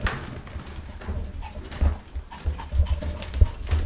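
Small dogs' claws clicking irregularly on a hardwood floor as they trot along, with scattered low thumps underneath.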